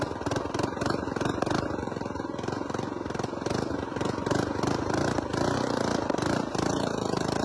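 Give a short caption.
Small engine of a custom mini bike with a belt torque converter, running hard under load as it climbs a steep trail, its note rising and dipping a little with the throttle, over a steady rattle of bumps and buffeting.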